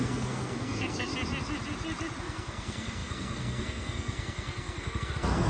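A Yamaha Fascino scooter's small engine running at low speed while riding through floodwater, with a fast, uneven low putter. A voice calls out loudly near the end.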